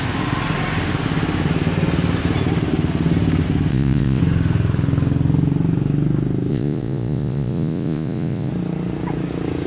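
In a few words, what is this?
motorcycle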